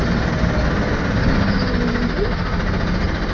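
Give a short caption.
Inside a moving single-deck bus: steady low rumble of the engine and road noise.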